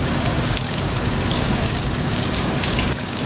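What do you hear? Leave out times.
Heavy rain pouring steadily, a dense even hiss of drops that never lets up.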